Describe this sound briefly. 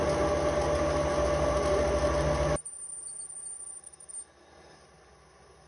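Sharp metallic clicks and knocks as metal parts are handled on a metal lathe.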